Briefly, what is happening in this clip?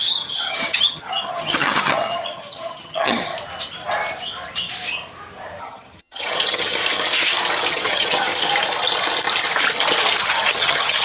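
Spinach leaves being swished and rubbed by hand in a pot of water.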